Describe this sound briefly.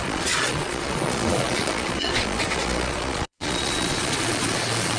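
A spatula stirring a pork menudo stew in a frying pan.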